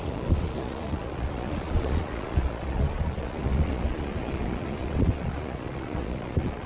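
Ocean surf washing and foaming over the rocks of a small cove, with wind buffeting the microphone in short low thumps, the strongest about five seconds in and again near the end.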